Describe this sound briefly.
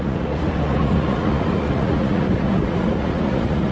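Bombardier 5000-series rapid-transit train pulling in along the platform and slowing to a stop, with a dense rumble of wheels and running gear and a steady high whine from its electric drive. The sound grows a little louder as the cars draw level.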